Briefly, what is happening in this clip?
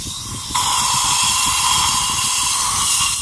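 Dental suction tip hissing with a slight whistle as it draws blood and pus from an incised gum abscess.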